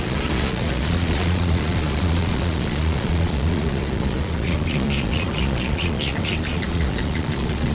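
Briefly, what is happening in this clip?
Steady low background rumble.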